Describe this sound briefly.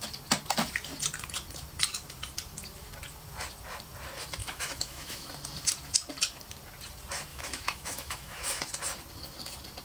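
Eating sounds: chewing and lip-smacking on stir-fried duck and green chili peppers, an irregular, continuous run of small wet clicks and crunches.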